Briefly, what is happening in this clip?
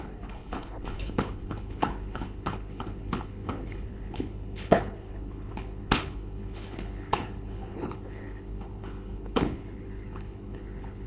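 Hands patting and slapping aloo paratha dough between the palms: a string of sharp claps at irregular intervals, a few much louder than the rest.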